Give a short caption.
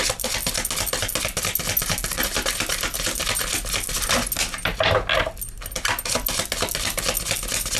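A deck of Kipper fortune-telling cards being shuffled by hand: a long run of fast, crisp card flicks broken by a few short pauses, with a few louder slaps along the way.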